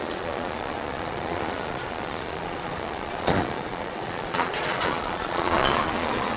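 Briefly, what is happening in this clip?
Steady rushing noise of a tank-truck loading rack at work.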